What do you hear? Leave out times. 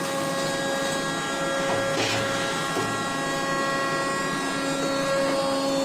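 Industrial shear for cutting catalytic converters running with a steady machine hum.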